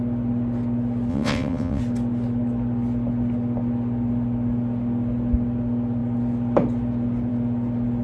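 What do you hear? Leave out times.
A steady low hum, with faint pencil scratches and two light clicks from a pencil marking thin wooden kit pieces.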